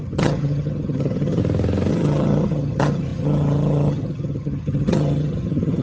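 Motorcycle engine running steadily at low speed, with three short sharp clicks over it.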